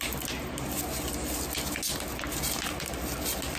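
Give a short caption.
Soft plastic pouch crinkling and crackling in irregular sharp clicks as a gloved hand squeezes shea butter out of it.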